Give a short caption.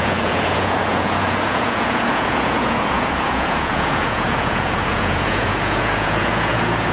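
Road traffic going round a roundabout: cars, vans and lorries, among them an articulated lorry, passing close by as a steady wash of engine and tyre noise, with engine notes rising and falling as vehicles slow and pull away.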